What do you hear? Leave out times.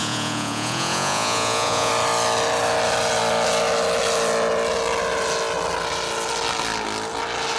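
Hill-climb Jeep Wrangler with a GM LS V8 launching at full throttle.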